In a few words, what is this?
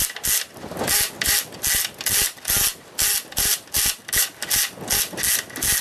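impact driver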